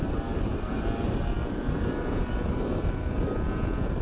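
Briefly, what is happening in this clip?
Snowmobile engine running under way, its pitch rising and falling again and again as the throttle is worked, over a steady rush of wind and track noise.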